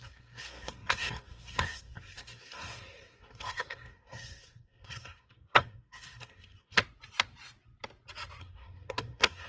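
Plastic pry tool scraping along the seam of an Asus Zenbook laptop's bottom cover, with irregular sharp clicks and snaps as the cover's retaining clips let go one by one.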